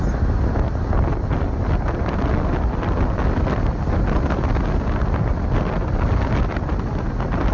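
Wind buffeting the microphone of a phone held out of a moving car's window, a loud steady rush that cuts off abruptly near the end.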